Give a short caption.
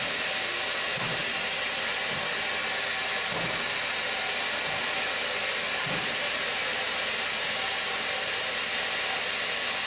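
Steady, loud hiss of live steam in the cab of a working 2-8-2 Mikado steam locomotive, with its boiler under pressure.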